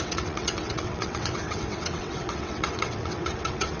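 Metal wire whisk beating a thick batter in a stainless-steel bowl: quick, irregular clinks of the wires against the steel, several a second, over a low steady hum.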